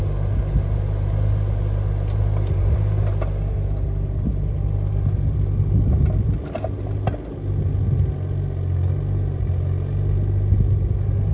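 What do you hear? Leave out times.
Kubota D902 three-cylinder diesel of a mini excavator running steadily while it digs, its hum dipping and picking up with load. Short knocks and scrapes come from the bucket working the soil.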